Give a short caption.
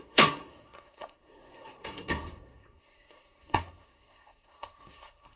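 Aluminium tool chest drawers being opened and shut: a few sharp knocks and thuds.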